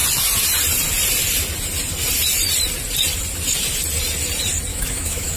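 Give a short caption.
Steady rushing hiss of flowing river water, swelling a little now and then, over a low rumble.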